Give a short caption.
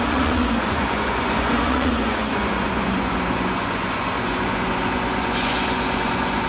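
Diesel engine of a Mack LEU front-loader garbage truck, revving up and down several times as its hydraulic forks lift a Kann Co-Collector split refuse container over the cab, with a few sharp metal clanks.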